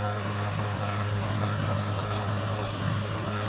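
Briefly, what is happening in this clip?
Al Ghazi 480 tractor's diesel engine running steadily under load as it drives a rotavator through dry soil.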